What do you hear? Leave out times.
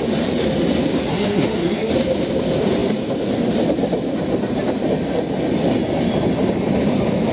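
Freight train cars rolling past: steady rolling noise of steel wheels on the rails, with scattered clicks of the wheels.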